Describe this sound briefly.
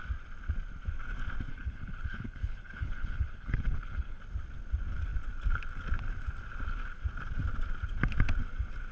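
Mountain bike riding fast down a dirt trail: wind rumbling on the microphone and tyres rolling over dirt, with frequent sharp knocks and rattles from bumps.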